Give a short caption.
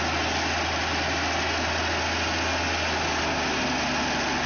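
Heavy diesel engine of earthmoving machinery running steadily and loudly, with a dense mechanical clatter over a low engine hum.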